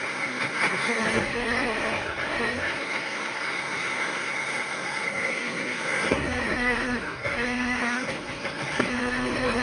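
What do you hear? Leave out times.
Electric hand blender running on its mini chopper bowl, puréeing cooked broccoli and red pepper into a paste. It makes a steady motor hum with a high whine.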